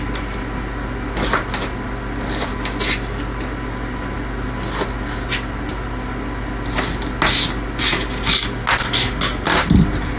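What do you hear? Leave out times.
Kitchen knife, a coated ceramic prep knife, chopping celery on a thin plastic cutting mat.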